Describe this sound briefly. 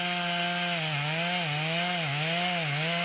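Two-stroke chainsaw at full throttle, cutting through the trunk in a felling cut.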